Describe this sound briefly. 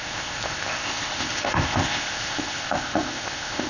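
Koftas deep-frying in hot oil with a steady sizzle, while a spatula knocks and scrapes against the pan a dozen or so times as they are lifted out.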